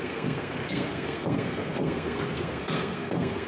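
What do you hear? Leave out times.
Knife and goat leg knocking against a wooden butcher's chopping block while membrane and fat are trimmed from the leg: about nine irregular sharp knocks over a steady background hum.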